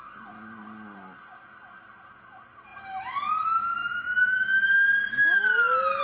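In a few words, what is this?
siren and dog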